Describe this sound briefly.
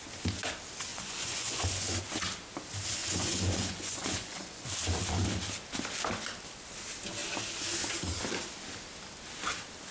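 Wet laundry being pulled by hand out of a front-loading washing machine drum and dropped into a plastic basin: irregular rustling of cloth with dull thumps and knocks.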